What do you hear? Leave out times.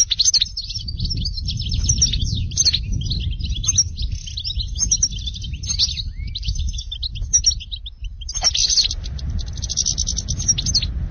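A flock of European goldfinches twittering and squabbling: the flock chatter used as a lure call for trapping goldfinches.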